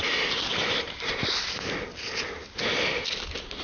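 A man sniffing several times at close range, smelling the inside of a homemade pipe gun for burnt powder to check that it fired.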